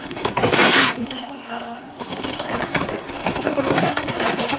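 Plastic wrapping crinkling and rustling as a shrink-wrapped bundle of thin tent poles is handled and laid on a table, loudest about a second in.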